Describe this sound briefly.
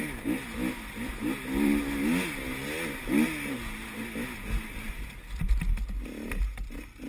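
Enduro motorcycle engine revving up and down while being ridden, its pitch rising and falling with the throttle.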